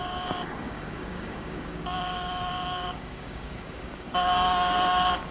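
Electric doorbell buzzing three times, each ring a steady tone lasting about a second with a second or so between rings, the last ring louder.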